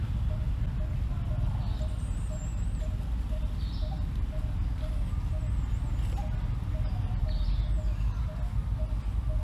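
Forest ambience: a bird repeats a single short low note about twice a second, with a few high whistled bird calls over a steady low rumble of wind.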